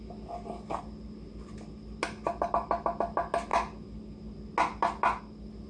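The wooden drawer of an antique hand-crank coffee grinder knocked against the rim of a small glass jar to shake out finely ground coffee: a quick run of about ten light taps, then three sharper knocks about a second later.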